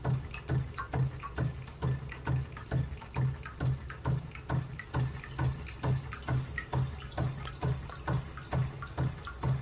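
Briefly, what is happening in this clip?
1/4 scale model Rider-Ericsson hot air engine running steadily.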